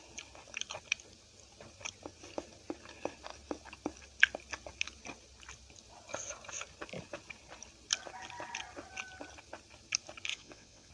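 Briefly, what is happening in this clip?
Close-miked eating sounds: chewing with many small, sharp wet clicks and smacks as soft kadhi is eaten off the fingers.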